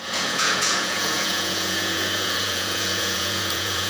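Steady low machine hum of running kitchen equipment, with two brief rustles in the first second.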